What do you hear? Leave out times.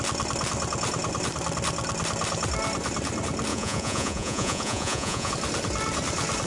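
Engine of a motorized outrigger fishing boat running steadily with a fast, even beat.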